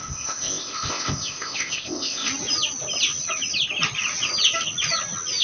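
Chicks peeping over and over: many short, high cheeps that each slide downward, several a second. A thin, steady high tone runs behind them, breaking off now and then.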